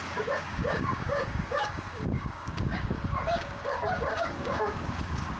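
Dogs at rough play: many short barks and yips in quick succession.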